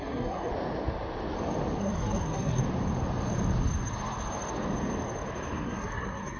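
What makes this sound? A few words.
wind noise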